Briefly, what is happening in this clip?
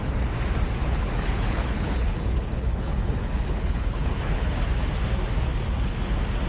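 A HADAG harbour ferry under way: wind rushing over the microphone and water washing past the hull, over a low steady rumble.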